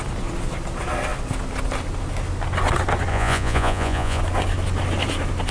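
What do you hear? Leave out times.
Pages of a book being leafed through and handled: soft paper rustles and light clicks, over a faint steady low hum.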